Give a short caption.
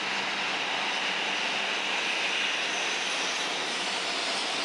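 R142 subway train running past on the express track at speed.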